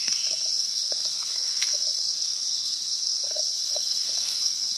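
Steady, high-pitched insect chorus drones without a break. A few faint rustles and ticks come from hands handling a picked mushroom among dry leaves.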